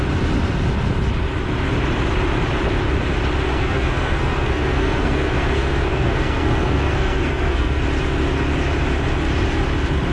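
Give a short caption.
Honda Super Cub C125's single-cylinder 125 cc four-stroke engine and exhaust running steadily under way, heard from the moving motorcycle.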